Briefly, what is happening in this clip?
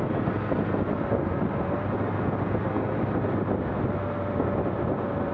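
A vehicle's engine running steadily at constant speed, with a low drone and a rushing wind noise on the microphone throughout.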